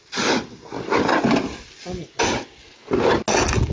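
A shovel scraping and scooping loose grey gravelly powder out of a pickup truck's bed, a series of rough scrapes about one a second.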